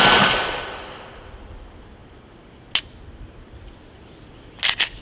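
A single 9 mm shot from a Glock 19X pistol, with a ringing tail lasting about a second. About three seconds later comes a sharp metallic click, and near the end two quick clacks as the slide is worked to clear a malfunction, which the shooter puts down to an improper grip.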